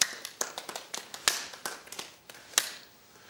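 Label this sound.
taps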